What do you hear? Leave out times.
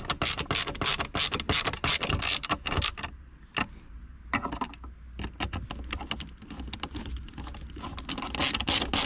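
Hand screwdriver driving screws into a plastic armrest mounting bracket.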